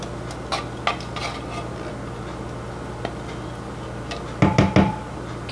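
A wooden spoon scraping condensed soup out of a tin can into a glass measuring cup, with light clicks. About four and a half seconds in come three quick knocks with a short ring, and one more a second later, as the can and spoon strike the rim.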